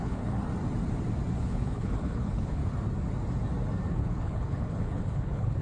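A 1989 GMC Sierra 3500 ramp truck with a 454 big-block V8 driving: steady engine and road noise, mostly low in pitch, heard from inside the cab.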